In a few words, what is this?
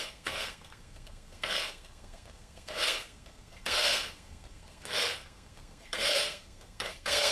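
power drill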